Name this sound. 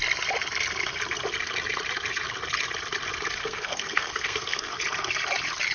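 garden hose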